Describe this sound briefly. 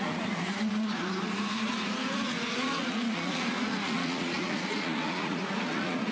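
Several dirt-track race car engines running hard around an oval, a loud, steady din that wavers as the cars go round, with voices in the crowd.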